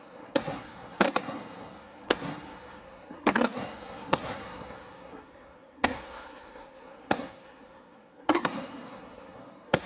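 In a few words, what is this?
fireworks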